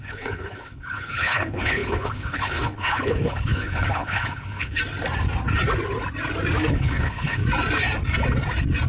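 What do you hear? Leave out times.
Long metal ladle stirring and scraping milk in a steel kadhai as it is boiled down for khoya, with the milk sloshing in irregular strokes.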